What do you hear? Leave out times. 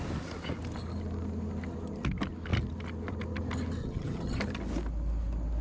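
Kayak on the water: water swooshing and splashing in surges, with scattered knocks against the plastic hull.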